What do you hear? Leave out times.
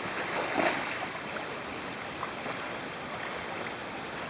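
Shallow river riffle running steadily.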